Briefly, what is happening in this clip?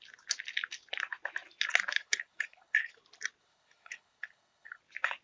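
Cats crunching dry kibble from plastic bowls: irregular, close crunching and chewing in quick bursts with short pauses between mouthfuls.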